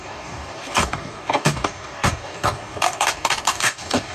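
A series of sharp knocks, irregular at first and then a quick run of them about three seconds in.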